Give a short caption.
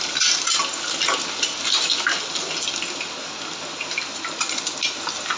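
Hot oil sizzling around whole boiled eggs frying in a pot, with a steady soft hiss and an irregular scatter of sharp pops and crackles as the eggs turn golden.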